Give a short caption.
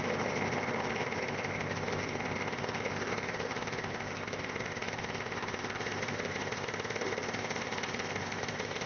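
Diesel engines of hydraulic crawler excavators running steadily under load, an even drone with no pauses.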